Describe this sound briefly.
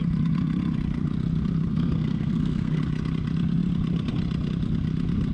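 Outboard motor of a tiller-steered boat running steadily at trolling speed.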